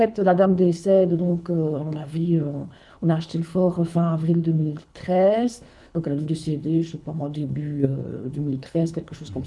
Mont-Saint-Guibert, Belgique - Fort Saint-Héribert
Fragment of an interview of Françoise Legros. Her father bought a forest and he acquired almost unexpectedly a massive undeground fortification. She explains what the foundation do, in aim to renovate this old place.
Mont-Saint-Guibert, Belgium, February 2016